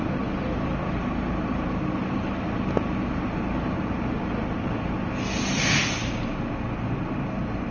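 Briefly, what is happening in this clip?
Diesel engine of a truck with a lorry-mounted crane running steadily while the crane holds a lamp post.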